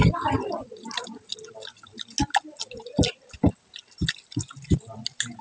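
Close-up chewing and mouth sounds of people eating rice by hand, with scattered soft clicks and taps of fingers and food against steel plates.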